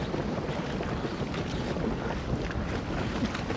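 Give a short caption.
Wind and choppy sea water: a steady rushing noise with scattered small splashes.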